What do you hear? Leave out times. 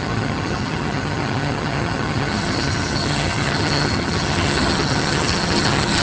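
Freight train led by EMD diesel locomotives approaching and passing.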